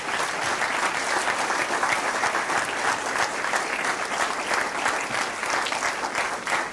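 Audience applauding, many hands clapping together; it starts abruptly and fades near the end.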